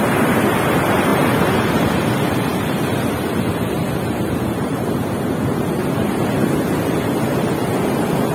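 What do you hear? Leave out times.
Ocean surf breaking and washing up a sand beach: a steady rush of noise.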